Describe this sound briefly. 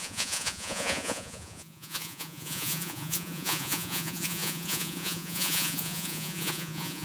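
Dry palm fronds and twigs crackling and popping as they burn in a small fire pit, with sharp irregular snaps throughout.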